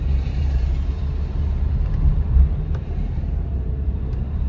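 A car on the move: steady low rumble of road and engine noise.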